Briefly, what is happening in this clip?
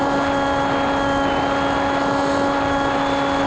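TekSumo FPV plane's NTM 28-26 brushless motor spinning an 8x6 propeller at a steady throttle, heard from the onboard camera as a steady hum over airflow noise.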